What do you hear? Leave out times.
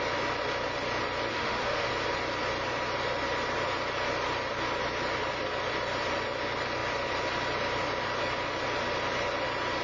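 Onan RV generator running steadily, with a faint steady whine over the engine noise.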